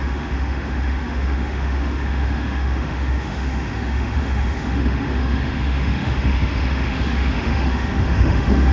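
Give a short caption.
Diesel trains at a station platform.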